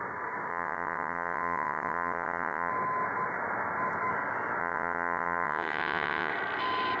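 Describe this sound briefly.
Static and band noise from a communications receiver's speaker as it is retuned, with a steady whistle tone running through it and breaking in and out.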